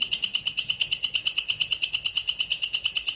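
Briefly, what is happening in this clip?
Male katydid (bush cricket, family Tettigoniidae) singing.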